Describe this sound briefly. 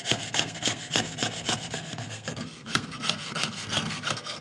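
Jeweler's saw blade cutting through thin metal sheet in quick, steady back-and-forth strokes, piercing out the background of an engraved pendant design.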